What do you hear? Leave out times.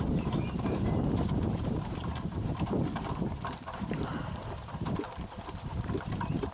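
Hoofbeats of a horse pulling a two-wheeled cart along a sandy dirt track, heard from the cart.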